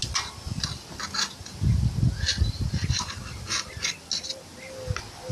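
Small irregular clicks, ticks and rubbing from a hand working grease into a metal shaft joint and handling the joint. Low handling rumbles come with it.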